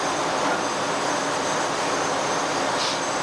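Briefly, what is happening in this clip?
Steady rushing of water flooding a Panama Canal lock chamber, churning up against the concrete walls as the chamber fills.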